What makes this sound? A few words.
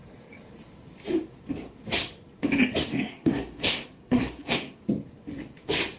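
trowel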